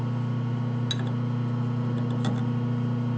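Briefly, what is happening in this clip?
Light metal clicks and taps from ball-turning fixture parts (a thrust washer and handle) being fitted by hand.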